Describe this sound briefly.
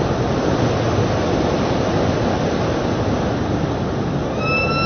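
Bamboo fire saw rubbed against a bamboo fire board to make an ember: a steady friction noise.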